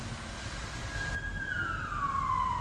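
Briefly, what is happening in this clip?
Emergency vehicle siren wailing.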